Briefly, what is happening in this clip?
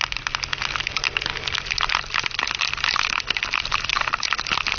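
Handling noise from a handheld action camera: rapid, irregular crackling and clicking as it is moved and rubbed. A faint steady low hum runs underneath.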